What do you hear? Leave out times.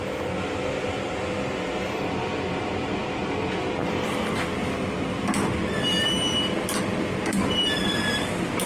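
Long Island Rail Road M9 railcar running on the rails, a steady rumble heard inside its restroom. Sharp clicks and clunks come from the restroom door's lever latch and push-button lock.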